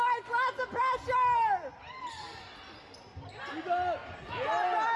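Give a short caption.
Basketball game in a gym: the ball bouncing on the hardwood court amid people's voices echoing around the hall.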